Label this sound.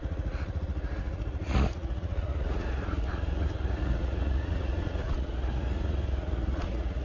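motorcycle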